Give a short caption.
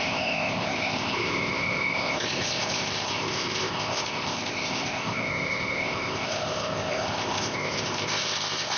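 Shark upright vacuum cleaner running on carpet, its motor giving a steady whine.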